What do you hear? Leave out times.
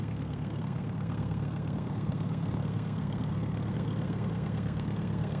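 Klemm 35D light monoplane's small four-cylinder inverted inline piston engine idling with the propeller turning as the aircraft taxies slowly on grass, a steady low drone. The sound dips sharply for an instant a little before the three-quarter mark.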